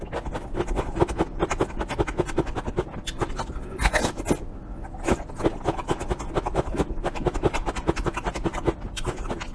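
Close-miked crunching and chewing of raw red onion in the mouth: many quick, crisp crunches, with a few louder ones about four and five seconds in.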